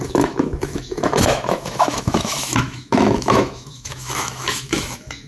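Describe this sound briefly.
Hands opening a cardboard trading-card box and handling cards in hard plastic toploaders: the lid scrapes and slides, with rustling and repeated sharp taps and clicks as the toploaders are lifted out and set down on the table.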